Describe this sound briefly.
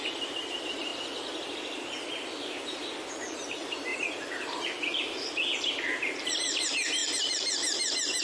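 Several birds singing: scattered chirps, short whistled notes and trills.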